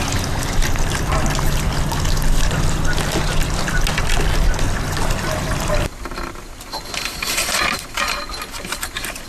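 Rustling and light clicks of bundled electrical wires being pulled through a hole in a sailboat's deck, over a steady low outdoor rumble; about six seconds in this cuts to a quieter background with a few soft handling rustles.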